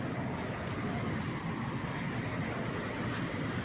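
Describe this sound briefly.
Steady road traffic noise from cars passing on an adjacent boulevard, an even rumble with no single vehicle standing out.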